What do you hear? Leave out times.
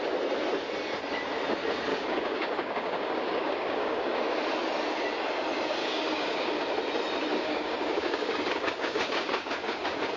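Freight train cars rolling past, a steady rumble and rattle of wheels on rail.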